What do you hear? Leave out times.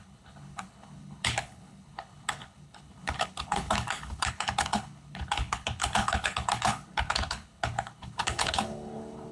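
Touch typing on a computer keyboard: quick runs of key clicks broken by short pauses.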